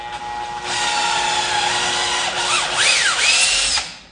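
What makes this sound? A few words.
cordless drill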